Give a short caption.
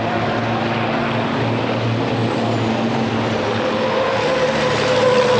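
Turbo-diesel racing truck engines running at speed on a circuit.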